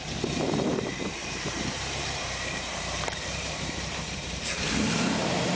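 Chevrolet 283 V8 running smoothly, heard close up under the open hood of a 1962 Chevy C10 pickup.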